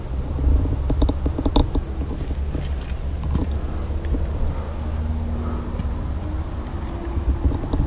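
Rustling and handling noise from a body-worn action camera, with scattered footsteps and light knocks over a steady low rumble; a quick run of clicks comes about half a second in.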